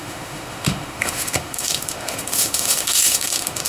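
A single knock about a second in, then the wrapper of a baseball card pack crinkling and tearing as it is opened, in quick crackly bursts through the second half.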